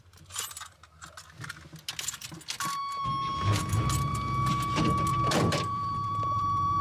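Keys jangling at the ignition. About two and a half seconds in, a steady high warning buzzer comes on, and a moment later the 1986 Chevy C10's engine starts and runs at a cold idle under it.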